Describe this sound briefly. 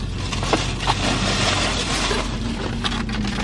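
Handling of takeout food packaging: black plastic clamshell containers clicking and knocking.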